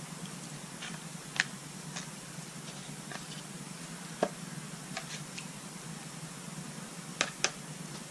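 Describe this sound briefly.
Scattered light taps and clicks of disposable wooden chopsticks against the bowls while noodles and vegetables in broth are lifted from one bowl into another, over a steady low hum.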